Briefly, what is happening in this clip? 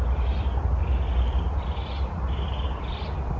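Outdoor ambience: a steady low wind rumble on the microphone.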